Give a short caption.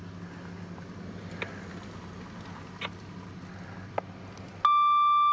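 Low steady hum of an idling vehicle engine, with a few faint clicks.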